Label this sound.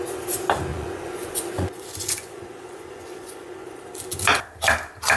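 knife chopping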